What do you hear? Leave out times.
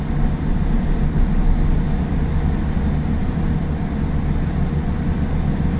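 Steady low cabin rumble inside a Boeing 787-8 airliner on the ground after landing, with a faint steady hum above it.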